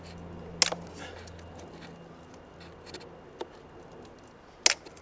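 Cable ties on a plastic mudguard being snipped off: two sharp snaps about four seconds apart, with a fainter click between them. A low steady hum stops about two seconds in.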